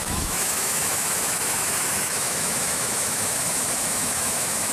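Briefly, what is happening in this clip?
Water rushing steadily over rocks in a small waterfall and stream cascade.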